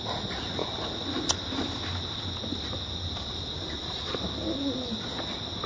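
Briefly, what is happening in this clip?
Steady high-pitched insect chorus.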